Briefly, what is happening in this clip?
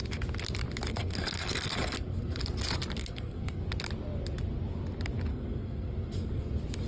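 Plastic candy packaging crinkling and rustling as it is handled.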